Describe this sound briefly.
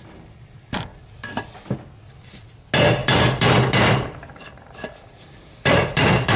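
Hammer blows driving an old oil seal out of an NP208 transfer case housing. A few light taps come first.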